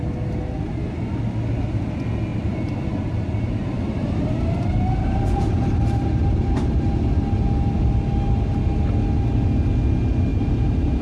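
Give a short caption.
Airbus A350's Rolls-Royce Trent XWB turbofan engines spooling up for takeoff, heard from inside the cabin.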